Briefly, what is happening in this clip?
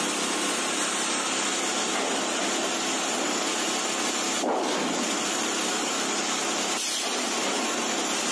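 Sawmill line running: a steady loud noise of saws and roller conveyors as planks are fed through, with a few sharp knocks.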